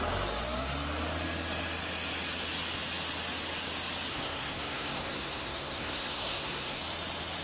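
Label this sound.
diesel engine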